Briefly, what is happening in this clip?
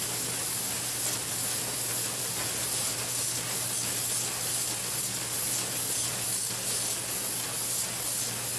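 Pencil-painting machine running: a steady hiss over a constant low hum.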